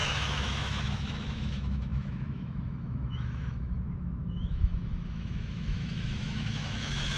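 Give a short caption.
Losi Mini-T 2.0 brushless RC stadium truck on a 3S LiPo.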